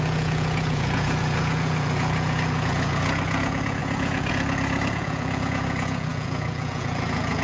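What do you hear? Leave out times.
Diesel farm tractor engine running steadily under way, heard up close from the driver's seat.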